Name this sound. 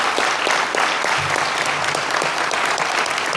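applause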